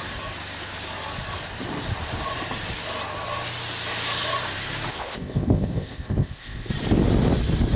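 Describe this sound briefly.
Quarry Hunslet saddle-tank steam locomotive moving slowly and hissing steam, getting louder as it comes closer.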